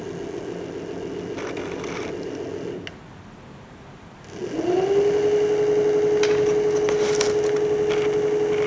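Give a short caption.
Small outer-rotor brushless DC motor driven by a Hall-sensor controller, whining as it spins.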